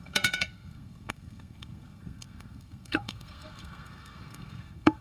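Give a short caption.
A wooden spoon knocking and scraping in an Afghan pressure cooker's cast-aluminium pot while food is served, with several ringing metal clinks and the sauce sloshing.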